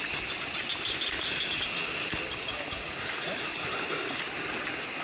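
Crickets or similar insects chirring: a steady high trill pulsing several times a second, over a soft even hiss.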